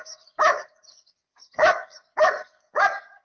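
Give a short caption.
German shepherd barking at a lawn mower.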